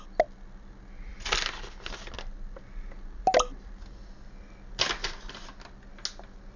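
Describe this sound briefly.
Crinkly plastic bag of bacon crumbles rustling in four short bursts as the crumbles are picked out and sprinkled onto bagel batter in a silicone mold. A few light clicks and small clinks come in between.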